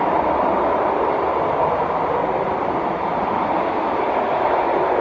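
Steady, loud jet engine noise from an Airbus A320-family airliner rolling down the runway after touchdown, its spoilers raised to slow it on the landing rollout.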